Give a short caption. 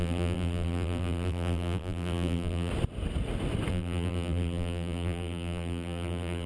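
Mountain bike descending a dirt singletrack: tyres rolling over dirt and the bike rattling, under steady wind noise on the microphone.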